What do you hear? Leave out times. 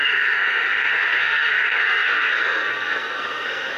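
Steady rushing hiss of a motor scooter riding on a rain-soaked road: tyres on wet asphalt and wind over the mounted camera.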